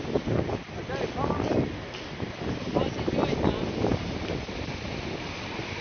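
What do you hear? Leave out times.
Wind buffeting the microphone over the steady wash of surf breaking on a pebble beach.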